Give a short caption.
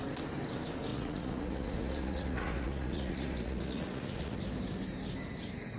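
Continuous high-pitched insect trill, steady and unbroken, over a low rumble.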